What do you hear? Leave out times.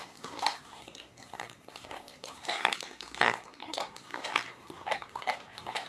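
A corgi chewing raw chicken, wet smacking and sharp crunches of bone.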